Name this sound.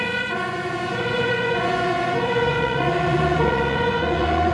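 siren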